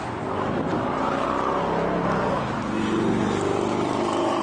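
A motor vehicle's engine running nearby, growing louder and rising in pitch about three seconds in, as if revving or pulling away.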